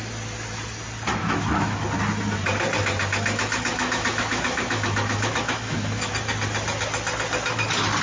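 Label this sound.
excavator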